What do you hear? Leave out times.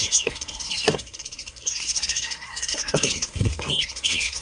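A flock of budgerigars chattering with quick, warbling chirps.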